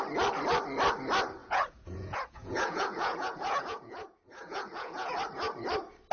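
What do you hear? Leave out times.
A man imitating a lion, giving about ten long, deep roars one after another.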